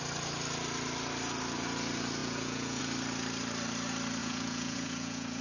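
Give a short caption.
The small petrol engine of a KisanKraft KK-IC-200P inter cultivator runs steadily under load while its rotary tines till soil.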